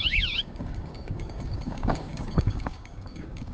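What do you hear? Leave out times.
Mountain bike rattling over a rocky trail: irregular knocks and clatters from the tyres, frame and drivetrain over a low rumble.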